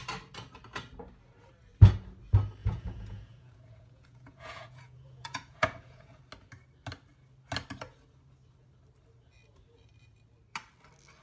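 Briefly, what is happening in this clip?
Metal spatula scraping and clinking against a glass baking dish as cake squares are pried out and lifted onto a plate.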